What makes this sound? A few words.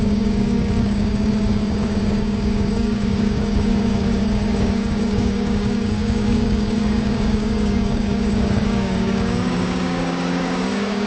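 drone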